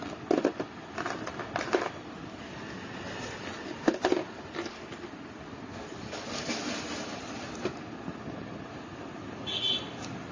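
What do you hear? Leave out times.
Motorcycle ignition lock cylinder and keys clicking and clinking as they are handled and taken apart by hand, in clusters of sharp small metal clicks with pauses between.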